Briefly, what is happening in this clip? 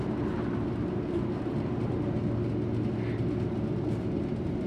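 Steady low hum of a 3500-series tram's onboard equipment, heard inside the cabin while the tram stands at a stop, with a couple of faint ticks.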